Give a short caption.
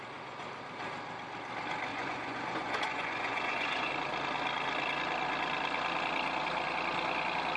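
Chetra T11 crawler bulldozer's diesel engine running hard.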